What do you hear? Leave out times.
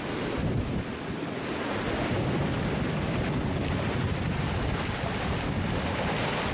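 Wind buffeting the microphone over sea water rushing past the hull of a sailboat under sail, swelling and easing with the waves.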